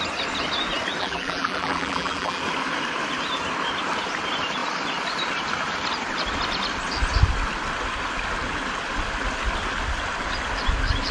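Steady rush of water pouring from a small outflow into a creek. From about six and a half seconds in, low rumbles and a few bumps come and go under it.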